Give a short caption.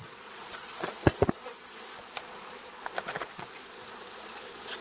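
Honeybee colony buzzing in an opened hive, a steady hum.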